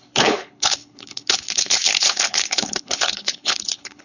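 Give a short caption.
A hockey trading-card pack's shiny wrapper being torn open and crinkled by hand, in several crackling spells with short pauses between them.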